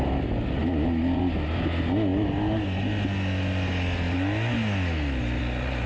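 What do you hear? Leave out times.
BMW R 1250 GS Adventure Rally's boxer twin engine running under way, with wind noise.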